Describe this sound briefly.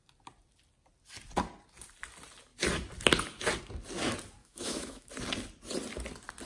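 Hands squeezing, stretching and folding a large glossy slime mixed with clay and glitter: irregular sticky squishing and crackling in uneven spurts.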